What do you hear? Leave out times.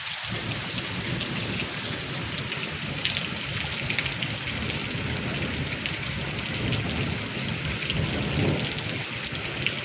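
Heavy rain falling steadily: a dense hiss of drops with many small taps.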